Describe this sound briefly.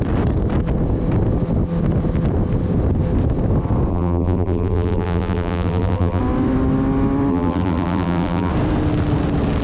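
Kawasaki Ninja ZX-10R inline-four engine running at road speed under heavy wind noise on the microphone.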